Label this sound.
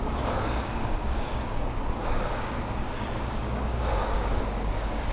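breathing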